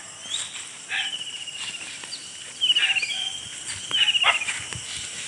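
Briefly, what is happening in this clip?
Animal calls, with repeated short sharp calls and several chirping trills over a steady high whine.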